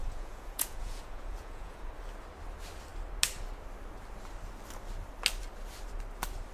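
Footsteps through a mossy forest floor, with six sharp snaps or clicks at irregular intervals, over a steady low rumble on the microphone.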